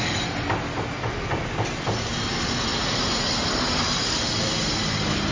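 Road traffic running steadily, with a high squeal over the rumble. A few sharp clicks come between about a half and two seconds in.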